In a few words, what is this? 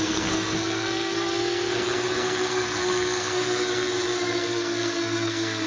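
FPV drone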